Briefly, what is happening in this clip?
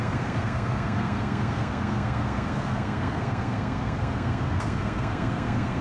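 Steady running noise of an MTR Metro-Cammell electric train heard inside the passenger car: a continuous rumble of wheels on rail and a low motor hum as the train moves through the tunnel.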